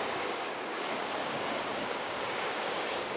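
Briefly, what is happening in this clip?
Small Lake Michigan waves breaking and washing up a sandy beach.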